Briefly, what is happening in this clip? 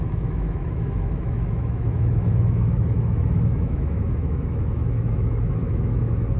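Car interior road noise at highway speed: a steady low drone of tyres and engine.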